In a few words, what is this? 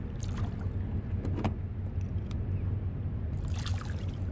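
fish splashing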